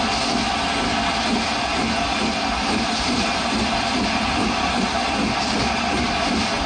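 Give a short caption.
Steam locomotive 60163 Tornado, a three-cylinder Peppercorn A1 Pacific, working hard as it climbs away from a station: a rhythmic chuff of exhaust beats over steam hiss and the rumble of wheels on rail, heard from the carriage coupled behind the tender.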